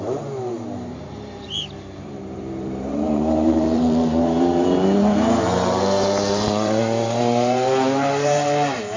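Lancia Stratos rally cars' V6 engines pulling hard uphill. The revs climb steadily as one car passes close, with a quick dip and rise in pitch near the end as it shifts gear.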